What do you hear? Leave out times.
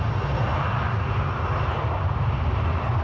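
Boeing 737-300's CFM56-3 turbofan engines at takeoff power as the jet starts its takeoff roll, loud and steady throughout.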